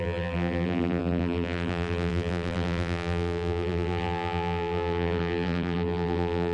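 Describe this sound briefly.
A 600cc race bike's engine at high revs, heard from the bike itself over heavy wind rush.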